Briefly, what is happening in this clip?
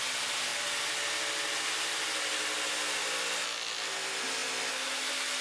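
A fine, jigsaw-type saw blade mounted under a table cutting through plywood, a steady hissing cut as the workpiece is fed into it.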